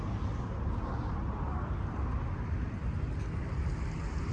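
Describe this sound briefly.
Steady road traffic noise from passing cars.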